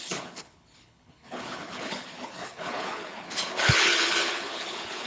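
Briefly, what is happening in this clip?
A large paper-and-plastic bag of dry dog food being opened, with crackling, crinkling and tearing at its top.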